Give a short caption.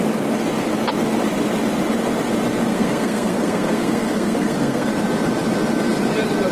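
Steady low machinery drone of marine engines.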